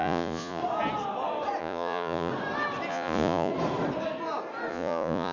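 Shouting voices of a wrestling crowd, with two heavy thuds of bodies hitting the ring mat, one about three and a half seconds in and one near the end.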